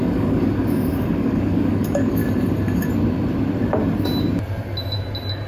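Metal teaspoon scooping loose tea leaves and clinking against a glass teapot, with one sharp clink about three and a half seconds in and a few light ticks before it, over a steady low hum.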